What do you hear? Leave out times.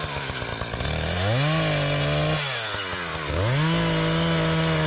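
ECHO CS-590 Timber Wolf two-stroke chainsaw cutting into a small tree trunk.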